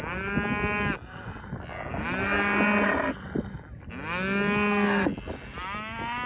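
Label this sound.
cattle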